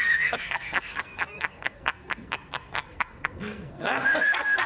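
A man laughing hard: a high squealing note, then quick breathy bursts of about five a second, then squealing again about four seconds in. This is J.K. Simmons's laugh as J. Jonah Jameson, from the well-known laughing meme clip.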